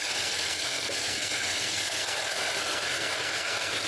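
Chicken pieces frying in very hot oil in a pot: a steady, even sizzle.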